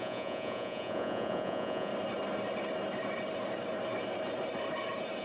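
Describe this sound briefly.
Old metal lathe running with an aluminium alloy wheel spinning in it while a hand-held radius steel scrapes its face: a steady rasping scrape over the machine's steady hum.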